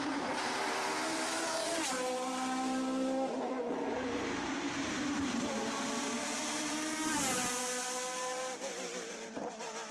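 Open-cockpit sports prototype race car's engine revving hard through a hairpin, its pitch climbing and dropping with several quick gear changes, then fading as the car moves away near the end.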